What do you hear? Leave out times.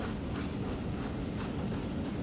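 Steam-hauled passenger train running, heard from a carriage window: a steady rumble with frequent clicks of the wheels over the rail joints.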